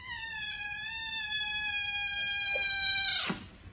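Kitten giving one long, high meow lasting about three and a half seconds, its pitch sagging slightly and then dropping off at the end.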